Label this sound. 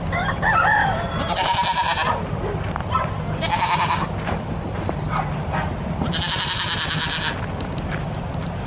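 goat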